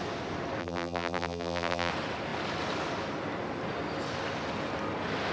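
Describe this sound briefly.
Steady harbour ambience: a wash of wind and water noise with a faint low hum from the ships' engines, swelling and easing slightly.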